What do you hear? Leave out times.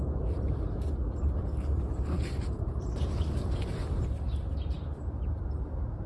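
Dry fallen leaves rustling and crackling on a forest path as a small dog and a walker move through them.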